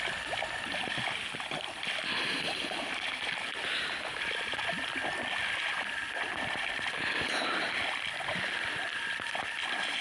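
Oars of an inflatable rowboat dipping and splashing as it is rowed, with scattered small water clicks and splashes.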